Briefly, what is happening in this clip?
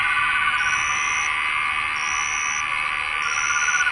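Tropical rainforest insect chorus.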